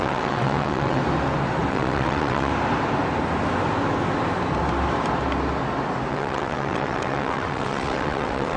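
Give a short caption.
Steady road and engine noise of a moving car, heard from inside the car.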